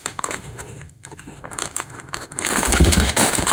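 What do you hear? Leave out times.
Crinkling of plastic snack wrappers as packets are handled.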